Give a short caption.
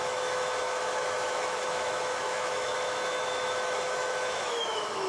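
Vacuum cleaner running with a steady high whine.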